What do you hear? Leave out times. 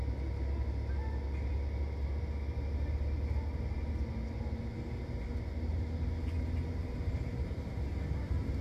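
Rear-engined Mercedes-Benz OH intercity bus on the move.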